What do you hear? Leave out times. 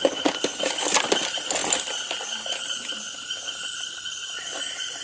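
Night chorus of insects and frogs: steady, high, continuous buzzing calls.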